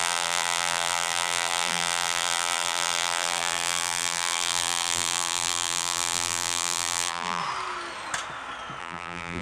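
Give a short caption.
Angle grinder with a wire wheel scrubbing rust off a steel rear axle housing: a loud, steady scouring hiss over the motor's whine, stripping the housing back to find rotted spots around an oil leak.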